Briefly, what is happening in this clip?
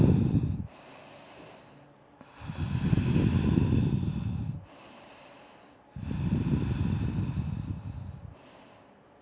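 A woman breathing slowly and audibly through the throat, in the ujjayi manner of a yoga practice, while holding a pose.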